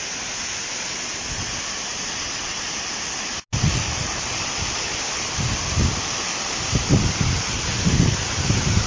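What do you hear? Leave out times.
Small waterfall pouring down a rock face: a steady rush of falling water.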